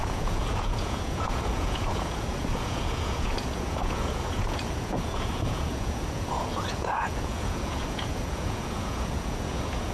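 Footsteps on a leaf-littered forest trail, irregular soft scuffs and crunches about every half second to second over a low rumble of wind and camera handling, with a brief louder sound about six and a half seconds in.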